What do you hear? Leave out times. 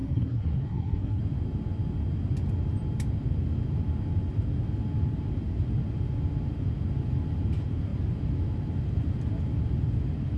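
Steady low rumble inside the cabin of a Boeing 787-8 Dreamliner climbing out after takeoff: engine and airflow noise heard from a seat over the wing.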